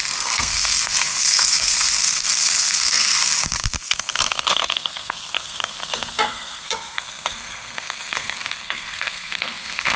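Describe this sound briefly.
Ribeye steak frying in butter in a stainless steel skillet.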